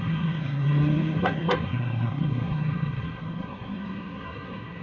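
A vehicle horn gives two quick toots about one and a half seconds in, over the steady low hum of an engine in slow street traffic.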